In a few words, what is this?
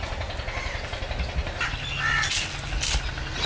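crow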